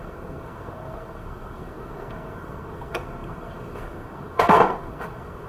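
Metal lantern parts (the sheet-steel ventilator and frame ring) being handled: a faint click past halfway, then one sharp metallic clank with a short ring about four and a half seconds in, over quiet room tone.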